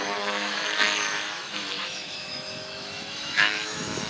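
450-size RC helicopter in flight: its motor and rotor give a steady whine that drifts slightly in pitch, with brief louder rushes about a second in and near the end.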